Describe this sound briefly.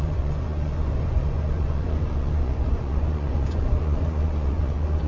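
Trabant 601's two-cylinder two-stroke engine heard from inside the cabin while driving, with road noise underneath.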